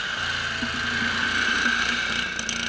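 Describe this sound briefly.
Homemade Craftsman 6x4 garden tractor's engine running steadily as the tractor drives on snow, with a constant high whine over the engine note.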